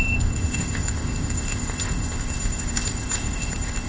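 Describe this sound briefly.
A cat biting and chewing pieces of cooked meat, many small clicks of its chewing over a steady low hum.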